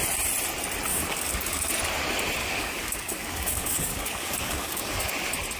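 Wind buffeting the microphone: a steady rushing noise with an uneven low rumble.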